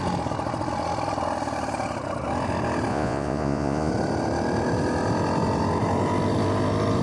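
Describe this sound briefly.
Small engine of a motorized bicycle running while riding.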